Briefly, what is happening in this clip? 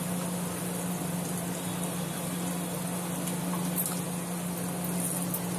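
Masala gravy of yogurt, tomato and oil bubbling and sizzling in a kadai as chicken drumsticks are laid into it, with a steady low hum underneath.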